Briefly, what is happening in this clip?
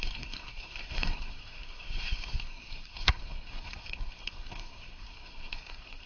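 Canyon Spectral mountain bike riding down a dirt and rocky singletrack: steady tyre and trail noise with low rumble, rattling, and sharp knocks as the bike hits bumps and rocks.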